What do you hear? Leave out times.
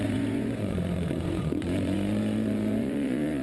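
Yamaha Warrior 350 ATV's single-cylinder four-stroke engine under hard riding, revving up and dropping back again and again as the throttle is worked and gears change.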